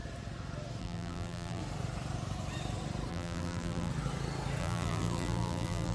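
A motor vehicle engine running as a low rumble, growing louder about three seconds in and easing off near the end, as if passing by.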